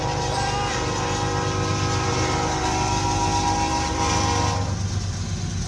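BNSF diesel locomotive's air horn sounding a chord in a long blast of about five seconds. After a short pause, a second blast begins near the end. A steady low rumble of road and engine noise runs underneath.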